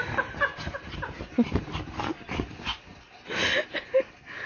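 Small dog whimpering and giving short yips, with bursts of scuffling and rustling as it paws at the bedding.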